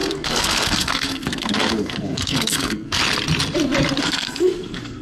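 Small hard-plastic toy figures and parts clattering and rattling against one another as hands sift through a pile of them. The clatter is dense at first and thins out near the end.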